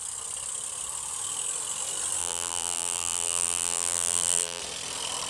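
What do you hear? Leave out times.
Mamod Brunel live-steam locomotive running on its track, giving a steady hiss of escaping steam with some mechanical rattle.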